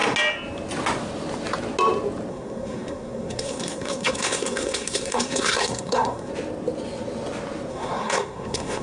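Cookware clinking and scraping as cooked spinach and cream is poured and scraped from a pot into a glass blender jar. A few sharp ringing clinks come first, then a run of rapid scraping and tapping about four to six seconds in, and a last knock near the end.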